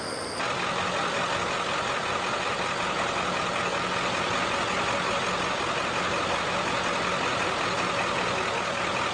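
A steady engine hum, like a heavy vehicle idling, under a constant hiss. It sets in about half a second in and holds even.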